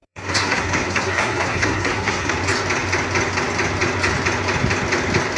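Escort 335 tractor's diesel engine idling. It cuts in suddenly under half a second in and runs on steadily with a rapid, even knocking beat.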